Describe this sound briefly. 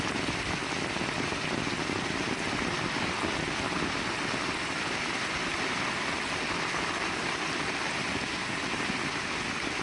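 Heavy rain falling steadily, a dense unbroken hiss.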